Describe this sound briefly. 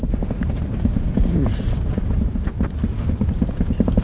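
High wind buffeting a tent cot from inside, the rainfly fabric flapping and snapping in rapid, irregular knocks over a steady low rumble of wind: a loud racket.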